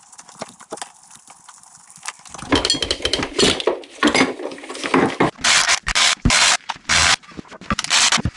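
Snowmobile carburetors being taken off the engine: near quiet with a few faint clicks, then from about two seconds in, irregular rubbing and scraping as the carbs are worked loose. In the second half comes a string of short, even bursts of about a third of a second each from a hand-held power tool on the carb mounting.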